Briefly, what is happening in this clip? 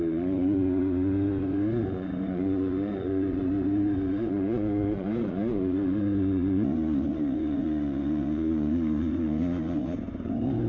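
Enduro motorcycle engine heard from on board, running under constantly changing throttle.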